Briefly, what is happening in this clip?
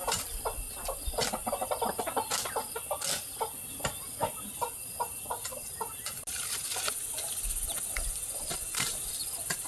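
Chickens clucking in a quick run of short calls.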